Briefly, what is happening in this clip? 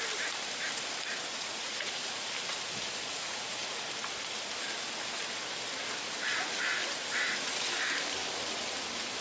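Breeze rustling through a tree's dry autumn leaves, a steady rain-like hiss.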